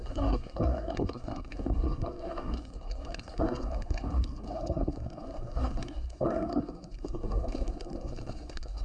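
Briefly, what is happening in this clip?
Water sloshing and gurgling close to the microphone, with uneven swells and a steady crackle of small clicks throughout.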